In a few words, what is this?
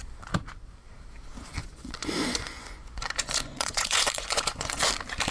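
booster pack wrapper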